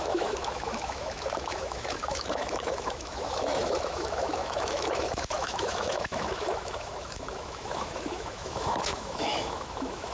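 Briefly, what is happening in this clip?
Small waves lapping and trickling against shore rocks, an irregular splashing wash, with a few sharp clicks from the fishing gear being handled.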